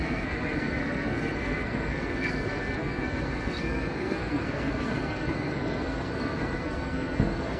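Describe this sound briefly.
HO-scale model trains running on an exhibition layout under the steady background hubbub of a busy hall.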